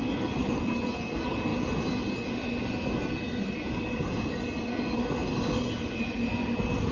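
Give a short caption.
Union Pacific double-stack intermodal container cars rolling past at speed: a continuous rumble and clatter of steel wheels on the rails, with thin steady tones riding over it.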